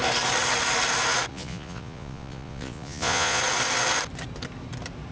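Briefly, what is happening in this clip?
Small steel parts being handled at a metal lathe's chuck: a few light metallic clicks.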